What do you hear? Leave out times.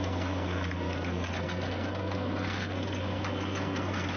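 An engine running steadily at a constant speed with a strong low hum.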